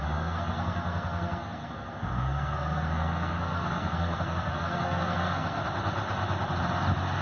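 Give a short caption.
Heavy diesel engine of a wheel loader running at a steady hum and revving up a few times, its pitch rising.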